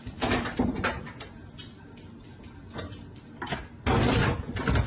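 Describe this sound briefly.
A cat clambering on an over-the-range microwave and into an open wooden kitchen cabinet: irregular knocks and bumps against the cabinet door and the microwave.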